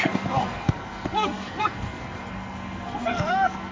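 Short shouts and calls from players and spectators on a football pitch, coming in quick bursts, with sharp thuds of the ball being kicked near the start.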